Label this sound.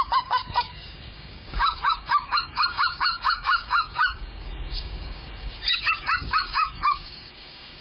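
animal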